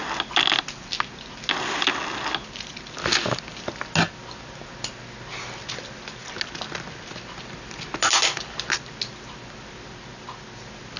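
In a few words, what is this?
clicks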